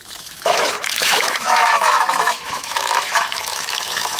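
Water from a plastic pipe pouring and splashing into a steel bowl of freshly picked mustard greens. It starts suddenly about half a second in.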